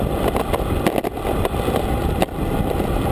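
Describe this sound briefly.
Wind rushing over a bike-mounted camera's microphone on a fast road-bike descent: a loud, steady rush of air.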